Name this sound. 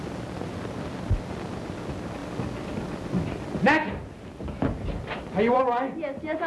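shouting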